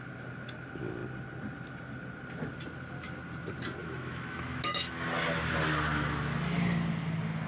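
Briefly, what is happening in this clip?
Motor vehicle traffic passing on the road.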